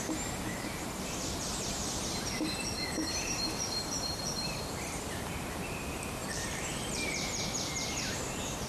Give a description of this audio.
woodpecker at moenau forest, some other birds -